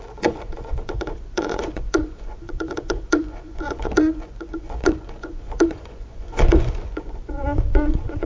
Saving boat on ice, contact mics
Laak, The Netherlands, 6 February 2012